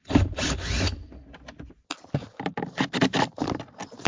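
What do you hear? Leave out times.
Hand work on car trim: a run of clicks, scrapes and rattles as the plastic lower dash panel under the steering column is pried loose with a screwdriver and pulled away.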